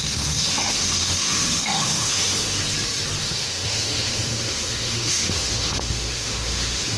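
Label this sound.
water tap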